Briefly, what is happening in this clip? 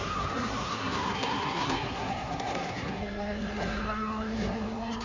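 Police car sirens sounding together: a slow rising-and-falling wail overlapped by a faster yelp, over a car engine's rumble.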